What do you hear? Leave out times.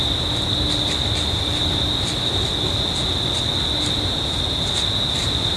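Steady, unbroken high-pitched trill of an insect chorus, with faint scattered ticks above it.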